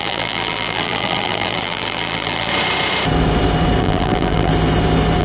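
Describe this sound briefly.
TYM 754 tractor's diesel engine running while its front-loader grapple lifts and carries a large log; the engine note and level shift abruptly several times.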